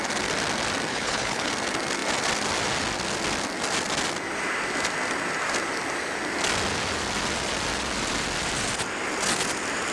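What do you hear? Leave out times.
Loud, steady rush of air and low buffeting on the onboard camera of a ParkZone Radian RC glider in flight.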